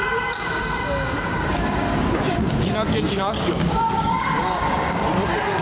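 Children playing on a hardwood sports-hall court: shoes squeak on the floor and young voices echo around the large hall.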